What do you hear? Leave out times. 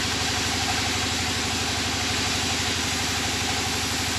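Band sawmill running steadily while its blade rips a plank lengthwise into a thinner board.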